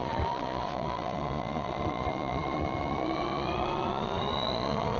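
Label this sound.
electric bike motor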